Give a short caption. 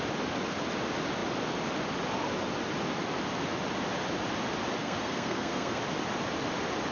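Whitewater rushing down an artificial slalom canoe channel: a loud, steady, unbroken rush of churning water.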